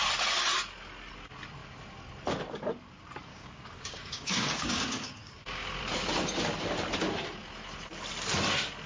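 A truck's engine and road noise running steadily, broken by several sharp knocks or rattles, the loudest about halfway through.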